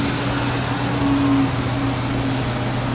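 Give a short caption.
Motorcycle engine idling steadily, a low even hum.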